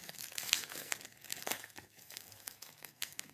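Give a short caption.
Plastic bubble wrap crinkling and crackling in fits and starts as a small parcel is handled and cut open with scissors.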